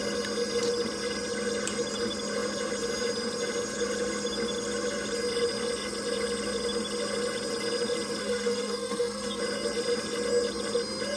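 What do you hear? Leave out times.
PocketNC V2 desktop 5-axis mill's spindle running steadily while a small end mill cuts blue machinable wax: a steady machine whine made of several held tones over an even hiss of cutting.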